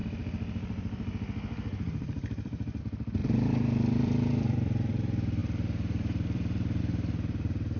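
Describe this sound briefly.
Quad bike engines running: a small engine revving up and down.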